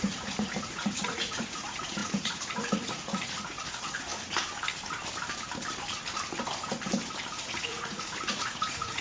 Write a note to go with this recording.
In an underground mine, a natural xylophone sound. Water is falling on thin wafers of calcite. This makes this amazing delicate sound.